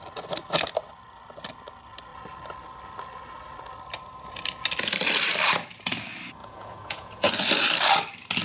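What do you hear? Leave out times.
Hot Wheels Race & Rinse car wash playset working: rapid plastic clicking and rattling as a die-cast car is carried down through the wet wash tower.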